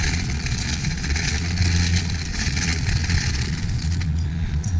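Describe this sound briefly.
Steady outdoor background of a city park: a low, constant rumble of road traffic under a soft hiss.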